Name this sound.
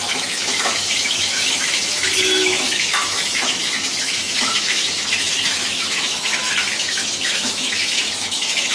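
deep frying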